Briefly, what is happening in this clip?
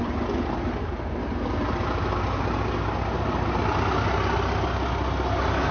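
Colas Rail Freight Class 37 diesel locomotives passing close by under power, their English Electric V12 engines running with a steady rumble.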